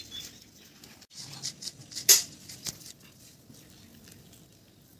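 Soft rustling and light taps of hands handling a spice packet and sprinkling spice powder onto fish on a banana leaf, with one brief sharp crackle about two seconds in. The sound drops out for a moment just after the first second.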